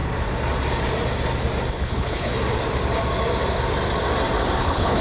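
Electric street tram running along its rails: a steady rumble with a faint whine over it.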